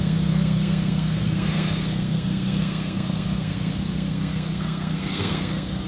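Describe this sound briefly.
A motor vehicle engine running steadily nearby as a low hum that slowly fades away, with faint short high chirps over it.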